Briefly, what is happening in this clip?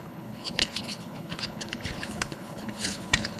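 Plastic toy monster trucks handled in the hands: scattered clicks and rattles of plastic parts.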